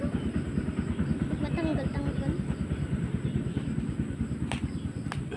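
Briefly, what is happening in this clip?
An engine running.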